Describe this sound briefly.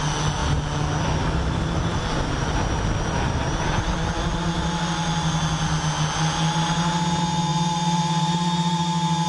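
Electric motors and propellers of a camera drone in flight: a steady whine of several tones over a rushing noise.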